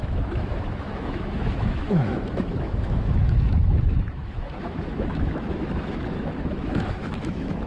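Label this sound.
wind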